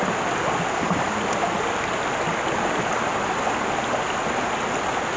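Shallow rocky stream running over stones: a faint, steady rush of flowing water.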